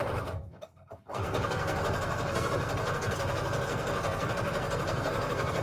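Electric sewing machine stitching through strips of scrapbook paper: a short run, a brief stop, then running steadily from about one and a half seconds in.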